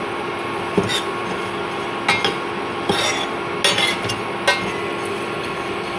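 Steel spoon stirring and scraping dry-roasting millet flakes and nuts in a stainless steel saucepan, with several sharp clinks of the spoon against the pan, the loudest about three and a half seconds in.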